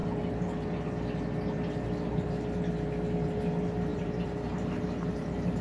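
Aquarium filter or pump running steadily: a constant low hum under the wash of moving water.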